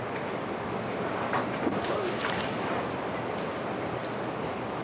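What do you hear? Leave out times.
Short, high-pitched chirping calls scattered through, over a steady background hiss.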